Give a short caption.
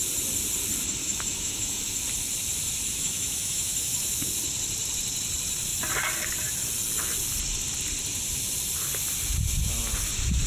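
A steady, high-pitched chorus of insects drones on without a break. A few low thumps of wind and handling hit the microphone now and then.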